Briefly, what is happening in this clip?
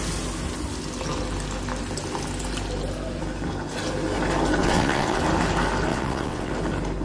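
Cold milk being poured into hot caramelized sugar in a pan and stirred with a plastic spoon, giving a steady hiss and bubbling of liquid.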